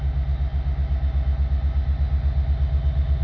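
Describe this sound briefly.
EMD SD70ACe diesel-electric locomotive's 16-cylinder two-stroke diesel engine working as it pulls a freight train away from a stop, a loud low throb that grows louder as the locomotive draws near.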